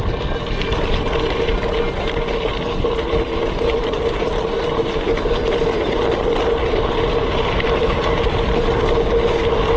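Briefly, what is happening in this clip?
Gravel bike rolling on a dirt and gravel trail: steady rumble from its 38 mm Panaracer GravelKing SS tyres, with the bike rattling and clicking over the rough ground.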